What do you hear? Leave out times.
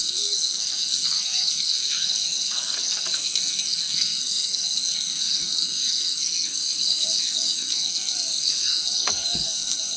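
Steady chorus of crickets and other insects, a high continuous trill, with scattered short chirping calls under it.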